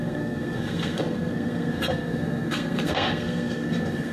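A paring knife peeling a green apple by hand, giving a few faint crisp cuts and one sharp crunch about three seconds in as the blade bites through the peel.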